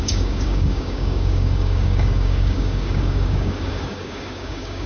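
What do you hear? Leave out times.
Fishing boat's diesel engine running with a steady low drone.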